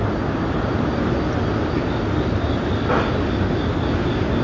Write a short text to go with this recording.
Bangbae 5th Deconstruction Zone, Magpie, 방배5주택재건축구역, 낮